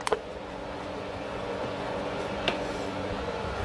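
Steady hum of the brewery's clean-in-place pump running, loud enough to drown out talk. An aluminium can being handled on a bench gives two sharp clicks about a quarter second in and a fainter one near three seconds.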